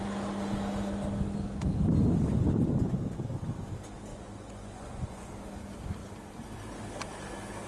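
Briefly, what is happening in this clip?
Class 90-hauled passenger train with its Mark 3 driving van trailer.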